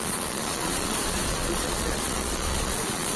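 Hail drumming on the roof: a steady, loud rushing hiss with no break.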